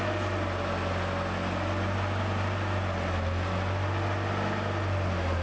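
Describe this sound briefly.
Forklift engine running steadily: a low hum with a thin whine that drifts slowly up and down in pitch.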